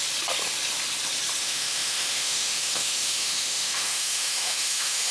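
Minced garlic sizzling in hot olive oil in a nonstick skillet, a steady hiss with the background noise of a kitchen fan, and a few light knocks as it is stirred.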